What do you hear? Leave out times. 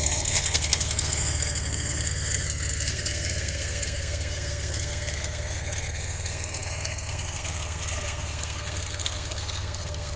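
Mahindra Jivo 305 compact tractor engine running under load while its Shaktiman reverse-forward rotavator churns dry soil, with a steady low drone under a dense clattering rattle of blades, clods and stubble.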